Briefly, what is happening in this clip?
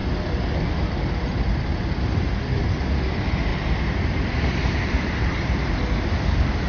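Steady low rumble of city traffic.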